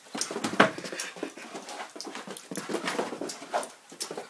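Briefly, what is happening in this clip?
A dog playing wildly at very close range: scuffling and snuffling, with some whimpering, mixed with frequent sharp knocks and handling noise as it jostles the phone.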